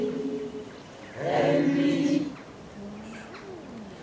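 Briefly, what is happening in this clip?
Mixed-voice choir singing unaccompanied in French.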